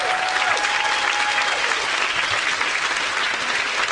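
Large audience clapping steadily, with a few long cheering shouts in the first two seconds.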